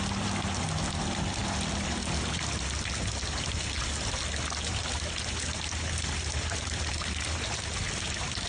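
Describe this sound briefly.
Ornamental fountain: water falling in many thin streams from the upper basin and splashing steadily onto the figures and into the pool below.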